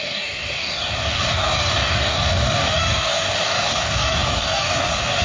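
Standing 15-inch gauge Romney, Hythe & Dymchurch Railway steam locomotive, steam hissing steadily over a low uneven rumble, louder from about half a second in.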